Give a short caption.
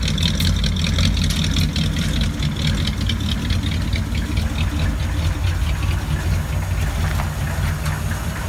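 A 1949–52 Ford flathead V8 with aluminum heads, two carburetors and a three-quarter race cam, running at a steady idle.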